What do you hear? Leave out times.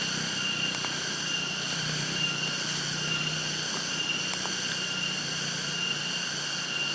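Steady chorus of forest insects, several unbroken high-pitched tones layered together.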